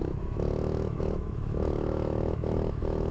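Honda CRF70 pit bike's small four-stroke single engine running at high revs while being ridden, the throttle cut and reopened several times so the steady engine note breaks off briefly again and again.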